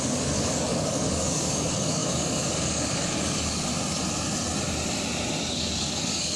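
Airbus A350 jet engines at taxi power as the airliner rolls and turns close by: a steady loud rush with a high turbine whine over a low rumble.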